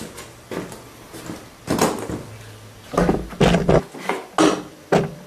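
A string of irregular knocks and clunks from tools and parts being handled, about nine short thumps spread unevenly, with a busier run in the second half.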